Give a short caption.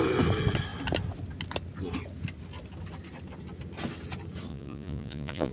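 Scattered knocks and clicks of handling on a small wooden fishing boat over a low steady hum.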